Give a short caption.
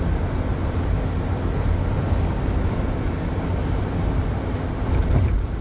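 Road and engine noise inside a moving car, a steady low rumble.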